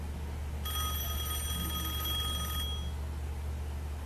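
A telephone bell rings once, a single ring of about two seconds starting about a second in.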